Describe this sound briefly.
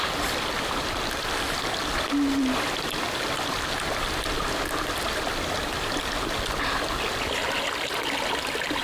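A stream running steadily, with about half a dozen short low hums of a voice and faint small clicks from roasted bird being torn and chewed.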